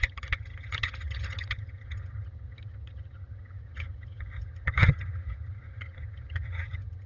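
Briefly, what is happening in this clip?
Ice axe and crampons striking and scraping on snow and ice over rock as a climber moves up, with climbing gear clinking. There are many small clicks, a few heavier strikes and a few stretches of scraping.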